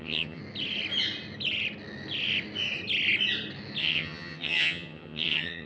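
Baby budgerigar chick calling in a quick run of short chirps, about two or three a second.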